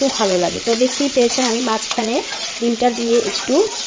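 Vegetables and egg frying and sizzling in a metal wok while a metal spatula stirs them, with short scrapes of the spatula against the pan.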